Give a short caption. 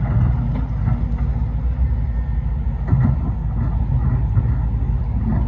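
Steady low vehicle rumble, as from a vehicle driving along rough ground, with scattered knocks and clatters throughout.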